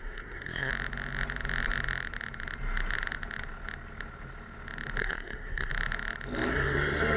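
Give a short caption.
Cummins inline-six turbodiesel in a Ram 2500 pickup, working under load as the plow pushes heavy snow.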